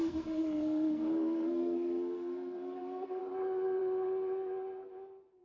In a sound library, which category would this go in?
Sound effects > Vehicles